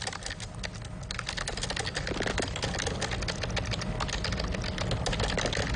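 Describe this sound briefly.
Computer keyboard being typed on.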